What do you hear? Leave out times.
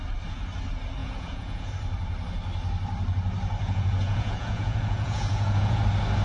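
Diesel express train headed by a WDP4 locomotive approaching at speed, the engine's low drone growing steadily louder as it nears.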